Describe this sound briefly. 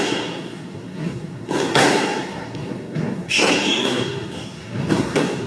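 A squash rally.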